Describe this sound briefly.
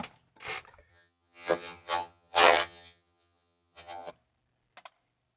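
Cardboard VHS sleeve and plastic video cassettes being handled.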